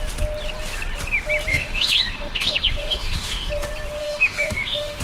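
Wild birds chirping and calling in open bush, with quick rising and falling whistles clustered around the middle. Under them runs a repeated short low note, two or three a second.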